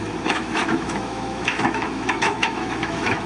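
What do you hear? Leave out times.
Caterpillar 312BL hydraulic excavator's diesel engine running steadily as it works.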